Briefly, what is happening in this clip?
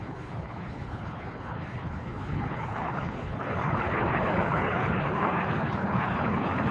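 Jet engines of a Boeing 777-300 on landing, a steady low rumble through the approach and touchdown.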